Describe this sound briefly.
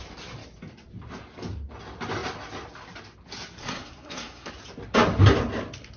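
Dry cat food (kibble) being poured out of a plastic bag onto a heap around a cat's bowl.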